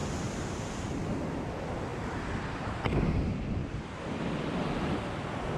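Rough surf breaking and washing over a rocky reef, with wind buffeting the microphone. About three seconds in there is a sharp click, then a louder surge.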